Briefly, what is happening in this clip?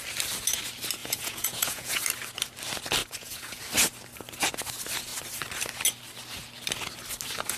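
Belt buckle being handled and fastened: irregular clusters of sharp metal clicks and clinks from the buckle, with rustling of the belt strap between them.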